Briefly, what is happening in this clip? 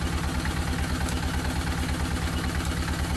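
Small stationary engine running steadily with a rapid even beat, driving a corn puff extruder.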